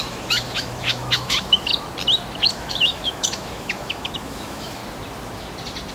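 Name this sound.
bird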